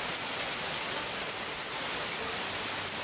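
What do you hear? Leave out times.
Rain mixed with pea-size hail falling, a steady, even hiss.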